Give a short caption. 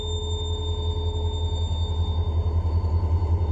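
Diesel locomotives rolling slowly past at close range, their engines and running gear making a steady low rumble.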